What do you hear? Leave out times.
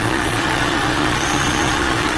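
CNC milling machine running steadily.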